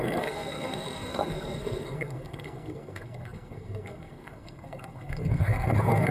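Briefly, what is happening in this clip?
Scuba diver breathing through a regulator.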